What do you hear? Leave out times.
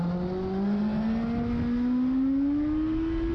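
2005 Kawasaki Z750's inline-four engine running through a full carbon exhaust with the dB killer removed, ridden hard on a winding climb.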